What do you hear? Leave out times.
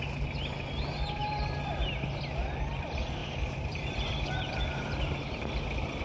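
Outdoor ambience: scattered short bird chirps over a steady low rumble and a continuous high-pitched tone.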